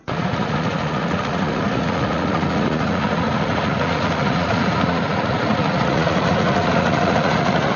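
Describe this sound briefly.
Paddy combine harvester running.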